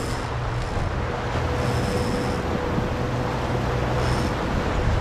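A game-fishing boat's engine running steadily under way, mixed with the rush of the churned wake and wind on the microphone.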